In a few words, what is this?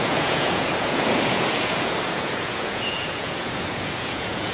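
ocean waves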